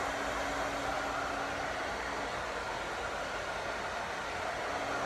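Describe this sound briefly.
Handheld hair dryer blowing continuously onto hair: a steady rush of air with a faint constant whine from its motor.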